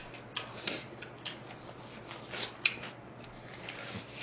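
Disposable plastic gloves and a paper tissue crinkling and rustling in short, irregular, crisp crackles as hands are pulled out of the gloves and wiped.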